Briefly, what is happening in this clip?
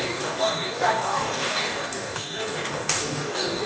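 Table tennis balls clicking sharply and irregularly off bats and STAG tables in rallies, several games going at once, over background chatter in a large hall.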